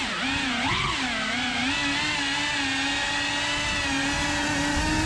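Cinewhoop FPV drone's motors and ducted propellers whining. The pitch rises and falls with the throttle during the first second or so, then holds nearly steady.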